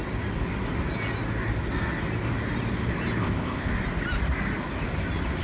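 A large flock of waterbirds calling from a distance, a faint chatter of many small honking calls, over a steady low rumble of wind on the microphone.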